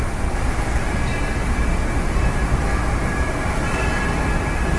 Sagres, Fortalesa
inside Fortalesas church-out strong wind